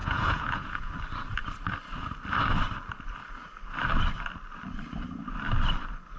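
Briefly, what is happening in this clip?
Spinning reel being cranked in short spells as a popper lure is worked, with water lapping at a small boat's hull.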